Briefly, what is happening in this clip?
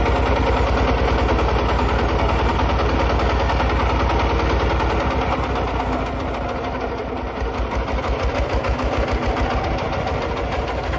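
Kubota RT140 walk-behind tractor's single-cylinder diesel engine running steadily under load as it pulls a plow through dry soil, with an even pulsing beat.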